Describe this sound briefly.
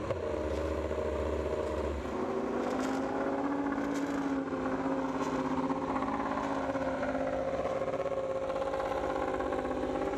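Suzuki GSX-RR MotoGP inline-four engines running on stands.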